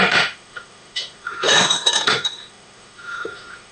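Close-up eating sounds from someone eating crab: a few sharp wet smacks just after the start, then a longer noisy suck around the middle as crab meat is pulled into the mouth.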